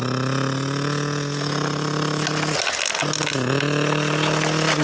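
A person's voice making a low, steady engine drone for a toy truck, breaking off briefly about three seconds in and dipping in pitch as it resumes. Sharp clicks of plastic toy pieces being handled come in the middle.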